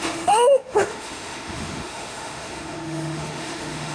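Small RC toy car's electric motor whirring as it drives across concrete, with a steady hum that grows a little stronger in the second half. A short high-pitched vocal cry comes about half a second in, and a single sharp knock about a second in.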